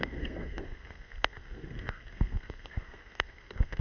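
A few scattered sharp taps and, near the end, a cluster of louder low knocks in a small fishing boat, over a low rumble of wind on the microphone.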